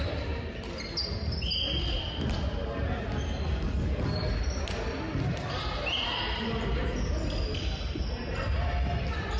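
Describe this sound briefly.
Indoor volleyball play in a large echoing hall: repeated thuds of the ball being struck and hitting the hardwood floor, short squeaks of sneakers on the court, and players calling out to each other.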